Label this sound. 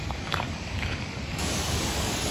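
river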